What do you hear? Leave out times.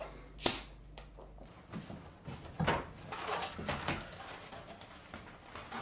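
Handling noises.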